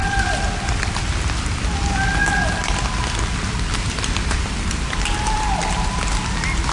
Warburg Nature Reserve, Bix Oxon - Tawney Owls in the gentle Rain
I've been able to spend a wonderful lockdown daily exercise walk at this nature reserve close to my home over the last year (lucky me). Frequent visits have been accompanied by aeroplanes, other visitors, cars arriving and leaving and other Androphony. Last night it was gently raining and the Owls performed in a way that sounded more like an orchestra, got to say, being in that place for a couple of hours each day in silence has helped me big time mentally with the C19 effect of lockdown. Pluggies into a Tascam with handmade hard foam add-ons.